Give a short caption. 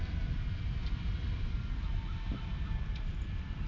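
Distant concrete mixer truck running as it creeps slowly toward the site: a low, steady rumble with faint engine tones above it.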